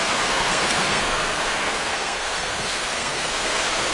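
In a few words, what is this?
sea waves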